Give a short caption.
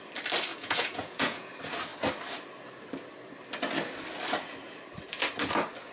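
Small knife blade slitting and scraping along packing tape on a cardboard shipping box, a scattered run of sharp clicks, taps and short scrapes.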